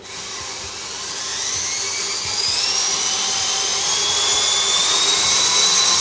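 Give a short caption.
Walkera CB180D electric RC helicopter starting up: a few clicks.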